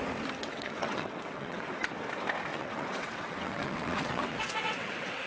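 Busy outdoor commotion: a motor vehicle engine running at first, then scattered knocks and clatter, with a short pitched sound near the end.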